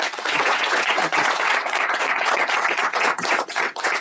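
A small audience applauding, starting suddenly and going on steadily as many hands clap.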